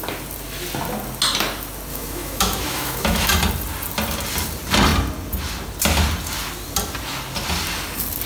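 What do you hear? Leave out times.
Paratha frying on a flat tawa griddle: oil sizzling, with irregular clicks, taps and scrapes of a metal spatula turning and pressing the flatbread against the pan.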